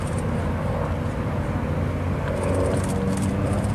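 Yak-50 aerobatic plane flying overhead, its nine-cylinder radial engine and propeller droning steadily and growing louder in the last second or so.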